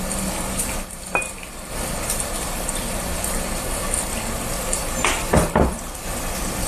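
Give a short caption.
Thick slab of pork belly sizzling steadily on a charcoal-heated barbecue grill plate as its fat renders.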